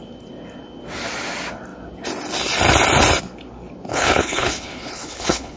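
Ramen noodles being slurped from the bowl: a series of airy slurps, the loudest and longest about two and a half seconds in.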